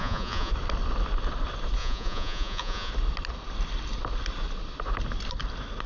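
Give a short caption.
Water sloshing and splashing around a stand-up paddleboard as it is paddled over choppy sea, with wind buffeting the microphone as a steady low rumble and scattered sharp ticks throughout.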